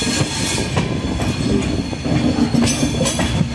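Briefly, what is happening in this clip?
Passenger train running along the track, heard from on board: a steady rumble of wheels on rails with clickety-clack over the joints.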